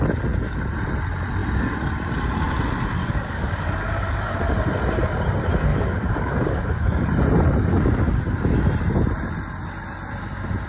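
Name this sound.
tractor engine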